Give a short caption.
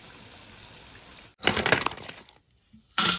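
Kitchen frying sounds: hot oil sizzling faintly around pastries in a wok, with a slotted spoon clinking now and then.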